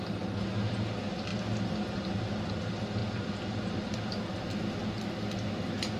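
Eggs frying in shallow oil with minced garlic and dried scallop in a nonstick pan: a steady sizzle dotted with small crackles and pops, one sharper pop near the end. A low steady hum runs underneath.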